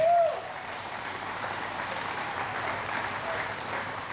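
Audience in a large hall applauding, a steady patter of clapping. It opens with one short call that rises and falls in pitch.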